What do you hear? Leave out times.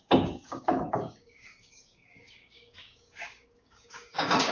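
Irregular metal clunks and scrapes as a new front wheel hub-and-bearing assembly is pushed and turned by hand into the steering knuckle.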